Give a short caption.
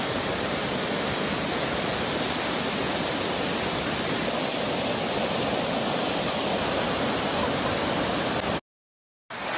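Muddy flash-flood water rushing in a steady, heavy torrent.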